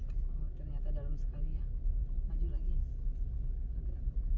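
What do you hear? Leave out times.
Car running slowly over a rough dirt track, heard from inside the cabin: a steady low engine and tyre rumble with a few short knocks and rattles as it goes over ruts.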